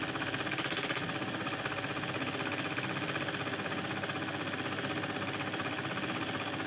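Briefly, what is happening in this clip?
Film projector running, a steady mechanical rattle from its film-advance mechanism.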